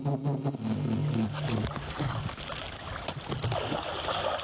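A low, steady hum with a regular pulse stops about one and a half seconds in. After that comes the irregular sloshing and splashing of muddy ditch water as hands grope underwater for fish.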